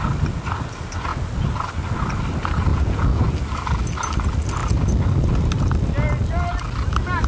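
Hoofbeats of polo ponies galloping on turf, uneven and continuous, with distant voices and a few short falling chirps near the end.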